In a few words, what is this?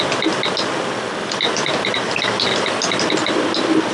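phone keypad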